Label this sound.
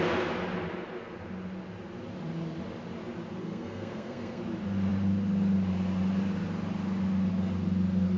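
car exhaust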